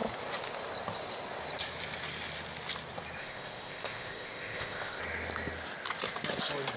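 Steady high-pitched drone of rainforest insects, with scattered footsteps and small snaps on the trail and a few sharper clicks near the end.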